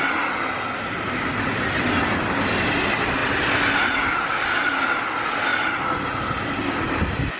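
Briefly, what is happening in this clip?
Express train's passenger coaches passing close by at speed, with a regular clickety-clack of wheels over the rails and a steady high ringing tone throughout.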